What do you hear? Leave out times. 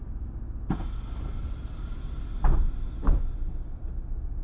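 Irisbus Crossway LE 12.8M city bus running, heard from inside as a steady low rumble.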